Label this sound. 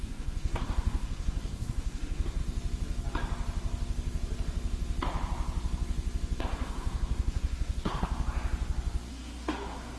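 tennis racket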